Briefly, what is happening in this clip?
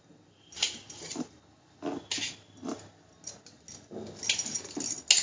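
Kitchen knife cutting tomatoes on a stainless steel plate: irregular clicks and taps of the blade against the metal, with bangles on the wrist jingling as the hand moves.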